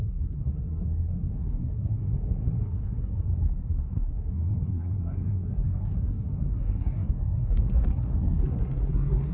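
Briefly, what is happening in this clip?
Turbocharged BMW M50 straight-six heard from inside the car's bare cabin, pulling in gear under part throttle held near zero boost. The revs rise briefly, drop back.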